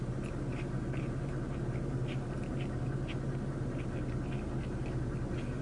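Close-up chewing of a BLT sandwich: a bite, then scattered small crisp crunches and mouth sounds, over a steady low hum in the closed truck cab.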